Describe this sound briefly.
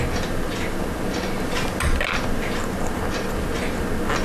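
Small clicks and taps of a quartz watch movement and its holder being handled by hand, with four or so sharper clicks among light ticking.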